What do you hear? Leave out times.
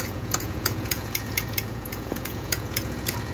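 Metal spoon beating yoghurt in a glazed ceramic dish.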